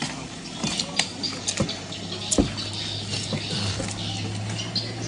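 Dockside clatter around moored speedboats: scattered knocks and clanks from boat hulls and cargo being handled, with a steady low hum coming in a little past halfway and high chirping over it.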